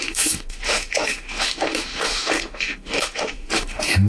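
Close-up chewing of a mouthful of crunchy food, with irregular crisp crunches a few times a second.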